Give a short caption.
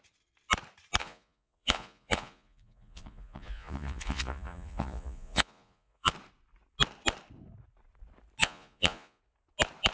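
A Walther PPQ Q5 Match SF 9mm pistol firing rapid strings of shots, many in quick pairs, with short breaks between the strings and wind noise buffeting the microphone while moving between positions.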